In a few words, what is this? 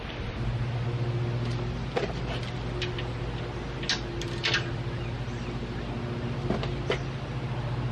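wrench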